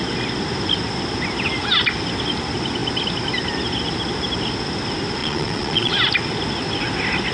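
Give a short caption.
Natural bush ambience: a steady high insect drone and a low steady hiss, with birds chirping on and off.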